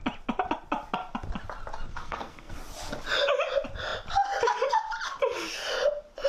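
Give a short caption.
A young man laughing hard in repeated bursts.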